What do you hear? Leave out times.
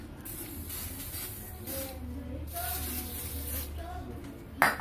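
Two short hisses of a WD-40 aerosol can spraying onto the crankshaft.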